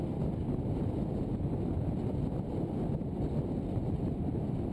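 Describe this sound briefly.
Wind buffeting the microphone of a camera mounted on a moving bicycle: a loud, steady low rumble.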